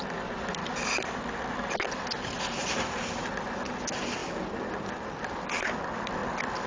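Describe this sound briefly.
Handling noise: a handful of irregular sharp clicks and knocks.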